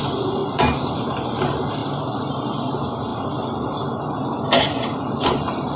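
Koftas deep-frying in oil in a steel kadai: a steady low sizzle, with a few sharp clicks of a metal slotted spoon against the pan as the fried koftas are lifted out.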